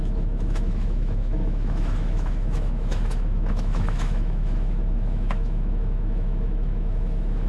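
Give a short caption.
A semi-truck engine running steadily: a continuous low rumble at constant speed, with a few faint clicks.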